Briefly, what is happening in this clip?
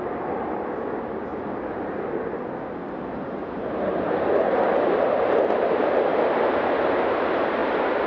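Two F-16 fighter jets' engines running on the runway.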